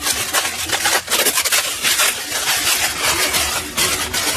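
Plastic wrapping rustling and crinkling as it is pulled and stripped off a cardboard-boxed pack of timber panelling.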